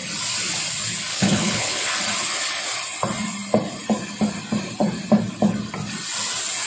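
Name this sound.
frying food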